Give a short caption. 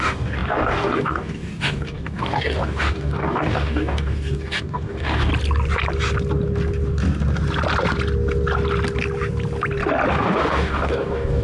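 Kayak paddle strokes: the blades dip and splash in calm water at an uneven pace, with water dribbling off them, over a low steady rumble.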